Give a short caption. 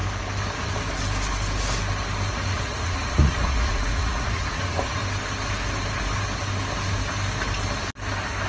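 Water with whole spices and oil heating in a pan on the stove, a steady hissing simmer toward a boil.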